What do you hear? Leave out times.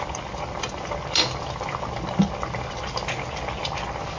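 Red wine boiling hard and reducing in a stainless steel pan of beef short ribs, a steady bubbling.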